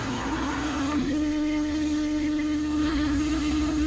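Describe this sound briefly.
CNC router spindle spinning up to speed.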